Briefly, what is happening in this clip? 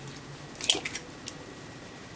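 Kitchen dishes and utensils clattering in a quick series of sharp clinks.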